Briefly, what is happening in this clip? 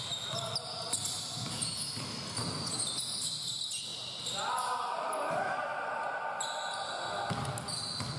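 A basketball bouncing on a hardwood gym floor as it is dribbled in play, with players' voices calling out, all echoing in a large hall.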